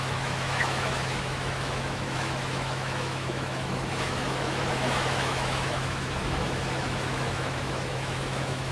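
Steady rush of wind and sea around an Outbound 44 sailboat under way in choppy water, with a constant low hum underneath.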